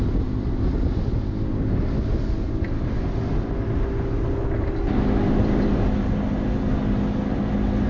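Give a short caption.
Evinrude 150 two-stroke outboard driving the skiff at planing speed.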